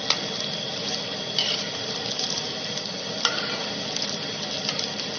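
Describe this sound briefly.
Oil sizzling steadily as noodle-coated potato rolls deep-fry in a kadhai, with a few light clicks of a metal slotted spoon against the pan.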